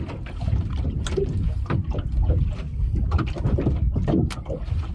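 Water slapping against the hull of a small open fishing boat, with scattered knocks and splashes.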